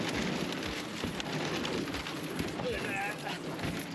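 Thin sheet ice cracking and crunching as the aluminium pontoon bows of a boat push through it: a continuous dense crackle.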